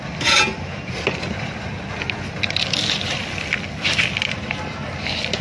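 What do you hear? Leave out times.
Scattered short scraping and rustling sounds.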